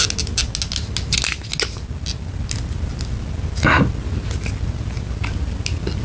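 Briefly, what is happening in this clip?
Soft clear TPU phone case being flexed and pressed onto an iPhone XS Max: irregular sharp clicks and brief scuffs of plastic against the phone's edges.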